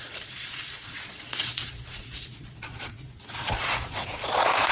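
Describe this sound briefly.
OASIS Midnight floral foam being snapped, crushed and crumbled by hand.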